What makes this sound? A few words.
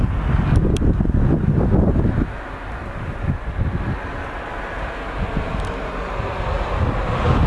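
wind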